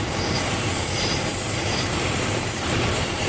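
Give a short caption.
Purpose-built last-making belt sanding machine running, its coarse 24-grit belt grinding a wooden shoe last.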